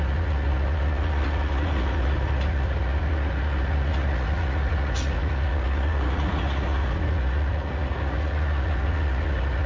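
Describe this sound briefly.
The CAT C15 diesel of a 2006 Peterbilt 379 running steadily at low idle while the truck reverses slowly under light load.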